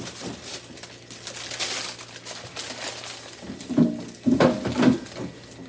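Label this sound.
plastic bag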